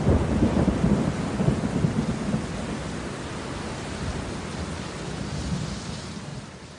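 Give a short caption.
Thunderstorm.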